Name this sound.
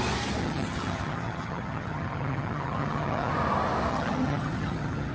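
car engine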